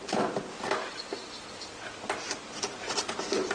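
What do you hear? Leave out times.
Hands and a utility knife working at the taped end of a cardboard box to open it.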